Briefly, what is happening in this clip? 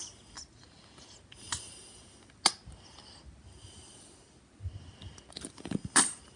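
A squeeze bottle of glue being squeezed out and sticky slime being handled.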